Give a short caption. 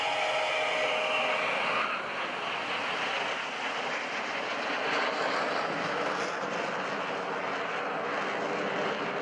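Jet engines of Blue Angels F/A-18 Hornets, loud and steady.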